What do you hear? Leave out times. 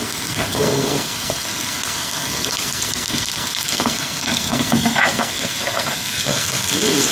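An egg sizzling in hot oil in a mini cast iron skillet, with scattered scrapes and clicks of a spatula.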